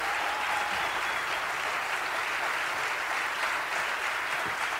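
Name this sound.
audience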